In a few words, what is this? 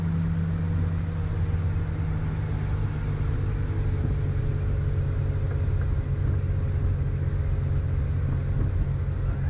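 boat engine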